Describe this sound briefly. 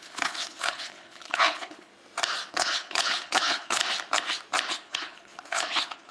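Kitchen knife slicing a small onion on a plastic cutting board: a steady, irregular run of quick crisp cuts, each ending in a tap of the blade on the board.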